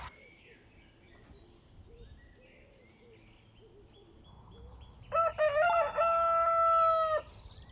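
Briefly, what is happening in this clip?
Farmyard and pond birds.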